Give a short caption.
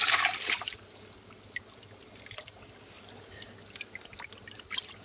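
Water splashing and dripping as a hand moves a goldfish about in shallow pond water: scattered small drips and splashes.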